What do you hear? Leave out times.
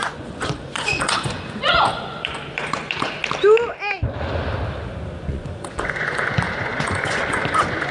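Table tennis rallies: a plastic ball clicking off rackets and the table in quick back-and-forth strokes, in several separate runs, with brief voice shouts between some of them.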